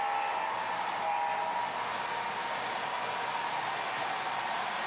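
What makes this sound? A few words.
model train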